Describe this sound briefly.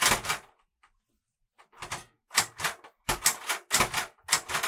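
Clover 810S manual Hangul typewriter being typed on by hand. The typebars strike in quick runs of keystrokes, broken by short pauses.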